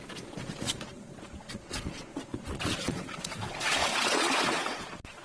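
A hooked wels catfish thrashing and splashing at the water's surface, in irregular bursts, the biggest splashing about three and a half to four and a half seconds in, over a steady background hiss.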